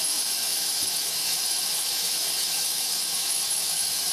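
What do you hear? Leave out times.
Steam locomotive venting steam: a steady, unbroken hiss with no exhaust beat.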